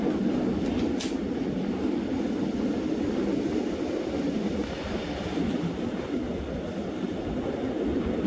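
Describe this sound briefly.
Swiss Einheitswagen I (EW I) passenger coaches running along the track, heard from an open window: a steady rolling rumble of the wheels on the rails, with occasional sharp clicks as the wheels pass rail joints and switches. Later a steady low hum joins the rolling noise.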